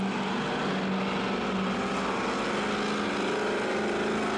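Drag-racing engines at wide-open throttle as an old Chevy C10 pickup and a Camaro run down the strip after launch, a steady, loud engine drone.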